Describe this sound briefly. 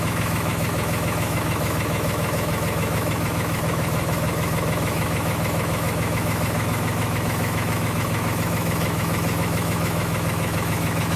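JCB micro digger's diesel engine running steadily while the hydraulics curl the bucket to try its fit.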